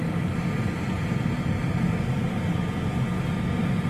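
Steady low hum of background room noise, with no distinct events.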